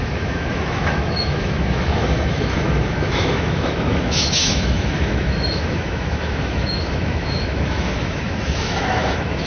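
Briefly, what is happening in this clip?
Freight train's covered hopper cars rolling past at close range: a steady low rumble of steel wheels on the rails, with a few sharp clanks.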